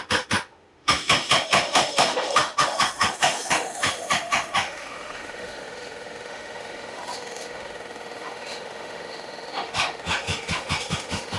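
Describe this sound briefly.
Excavator-mounted hydraulic breaker hammering concrete in rapid, loud, evenly spaced strikes.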